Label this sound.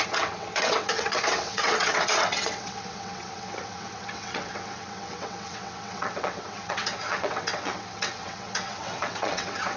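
frying pan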